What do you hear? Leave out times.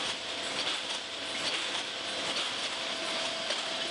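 Dense metallic clatter of aerosol can bodies running through automated can-making machinery.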